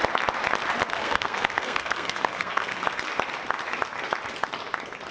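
Theatre audience applauding at the end of a scene during a blackout, a dense patter of many hands clapping that begins to die away near the end.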